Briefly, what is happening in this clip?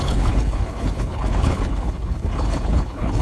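A vehicle driving along a sandy dirt track: a deep, steady rumble of engine and tyres on the ground.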